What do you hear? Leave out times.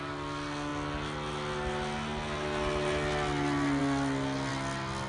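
ASP 61 FS four-stroke model aircraft engine, converted to run on petrol, swinging a three-blade propeller as the plane flies past overhead.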